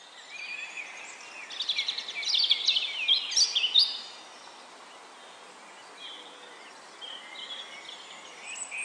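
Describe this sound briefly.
Birds singing against a steady outdoor background hiss.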